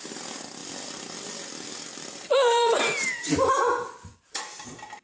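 A steady scratchy rustle of a paper towel rubbing against a wall, then a sudden loud scream from a boy about two seconds in, with a high sliding squeal and further yelps. Near the end come short, high-pitched bursts of a child's laughter.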